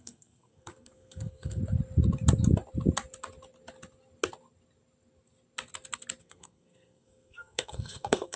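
Typing on a laptop keyboard in short bursts of key clicks with pauses between, and a few dull low thumps mixed in about one and a half seconds in.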